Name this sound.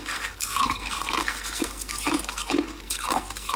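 ice chewing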